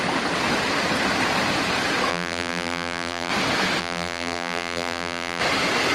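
Mountain stream running over rocks and small rapids: a steady, even rush of water.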